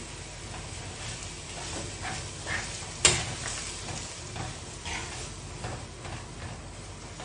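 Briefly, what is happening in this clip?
Chicken pieces in masala sizzling in a nonstick frying pan while being stirred with a metal spoon, with scattered taps and scrapes of the spoon against the pan.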